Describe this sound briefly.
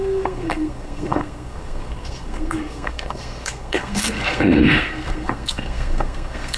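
Close-up mouth sounds of a person drinking from a foam cup and eating.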